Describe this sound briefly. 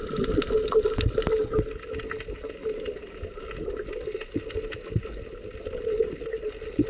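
Water sloshing and gurgling over a steady low hum, with a few louder swirling surges.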